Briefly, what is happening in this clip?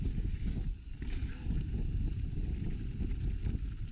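Mountain bike ride heard on a GoPro mic: steady low wind buffeting and tyre rumble on the trail, with scattered knocks and rattles from the bike.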